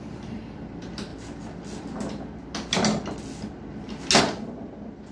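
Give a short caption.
Tabletop foosball game in play: plastic figures striking the ball and metal rods clacking in the table, with a few sharp knocks.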